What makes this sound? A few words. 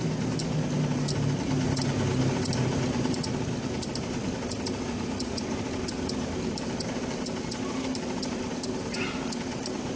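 go-kart engine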